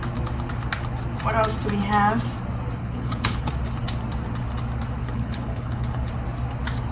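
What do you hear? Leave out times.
A deck of oracle cards being shuffled by hand: a long run of light card clicks and riffles.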